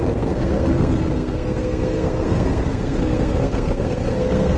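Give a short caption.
Sport motorcycle engine running at high, steady revs while riding at highway speed, with heavy wind rush on the helmet camera's microphone.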